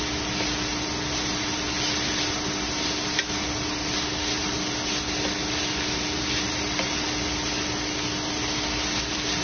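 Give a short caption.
Shredded cabbage and carrot sizzling in a hot stainless steel pan, stirred and scraped with a wooden spatula, under a steady hiss and a constant hum.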